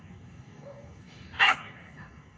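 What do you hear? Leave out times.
A husky barking in short, high yips, mostly in quick runs of two to five, with a few longer drawn-out calls between them. A steady low hum runs underneath.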